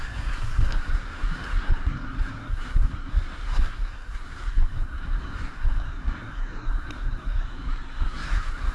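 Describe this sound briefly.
Wind buffeting on the microphone over rushing water, with a RIB's outboard motor running.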